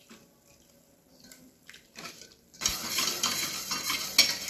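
Wire whisk stirring a thin milk and rice-flour batter in a stainless steel bowl, scraping and clinking against the metal to work out lumps. The whisking starts about three seconds in, after a near-silent stretch.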